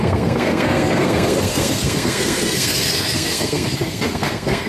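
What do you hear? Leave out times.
Passenger train running along the track, heard from on board: a steady rumble of wheels on rail with clickety-clack over rail joints.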